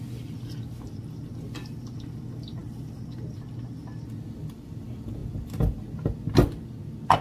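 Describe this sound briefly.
Sliced onions sizzling in hot oil in a frying pan, stirred with a wooden spoon, with light clicks of the spoon against the pan.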